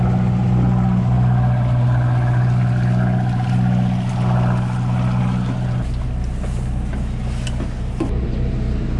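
Sportfishing boat's diesel engines idling, a steady low drone. About five and a half seconds in, the drone gives way to a lower hum, with a few light knocks near the end.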